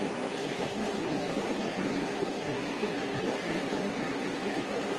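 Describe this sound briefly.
Steady rushing of a fast-flowing river.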